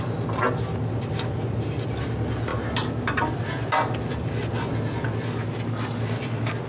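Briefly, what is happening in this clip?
Scattered metal clinks and knocks as a catalytic converter and exhaust manifold assembly is worked by hand up into place against the engine, over a steady low hum.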